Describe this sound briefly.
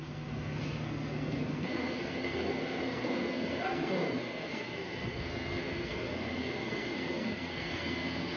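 Steady whir of electric fans running.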